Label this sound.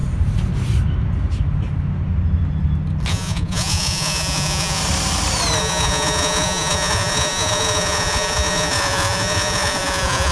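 cordless drill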